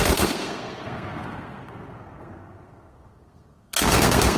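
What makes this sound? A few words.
machine gun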